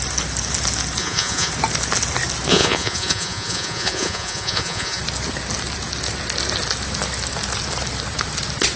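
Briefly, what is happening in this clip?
Eggs sizzling and crackling as they fry in oil on a large flat pan.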